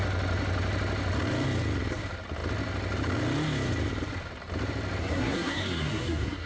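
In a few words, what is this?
motorcycle engine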